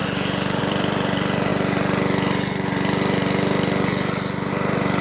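Mountfield 414 rotary lawnmower's petrol engine running steadily. It is being given a run to clear the water residue thought to remain in the cylinder head after water got into the fuel tank. Three short bursts of high hiss come and go over the engine sound.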